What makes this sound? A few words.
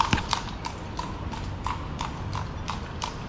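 horse hooves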